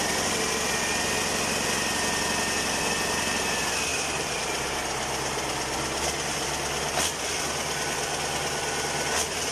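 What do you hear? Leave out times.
Caterpillar 3408 V8 diesel engine running.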